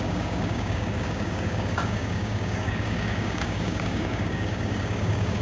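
Chevrolet's engine idling steadily with the air conditioning running. A few faint ticks are heard about two, three and a half and four seconds in.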